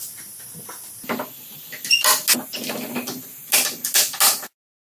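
Steel bar clamps being set across a wooden glue-up: the jaws clack and rattle along the bars, with several sharp clicks about a second apart, then the sound cuts off suddenly.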